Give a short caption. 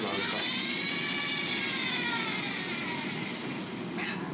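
SCORBOT-ER4u robot arm's DC servo motors whining as the arm swings across.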